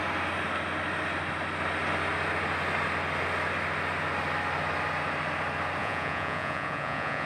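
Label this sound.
bulldozer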